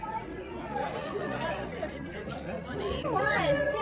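Indistinct chatter of several people talking at once in a small crowd, growing louder with rising and falling voices near the end.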